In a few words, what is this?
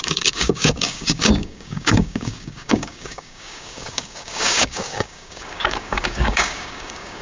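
handling noise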